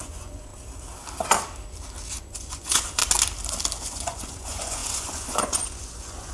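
Plastic bubble wrap and cardboard packaging rustling and crinkling as a parcel is unpacked by hand, with sharp crackles about one and a half, three and five and a half seconds in.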